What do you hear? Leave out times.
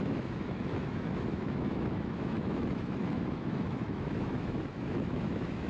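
Steady road and wind noise of a car driving along, an even low rumble with no breaks.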